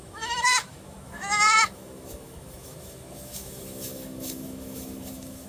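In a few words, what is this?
goat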